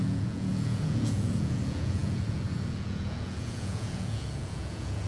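A steady low mechanical rumble of a machine running, with a short hiss about a second in.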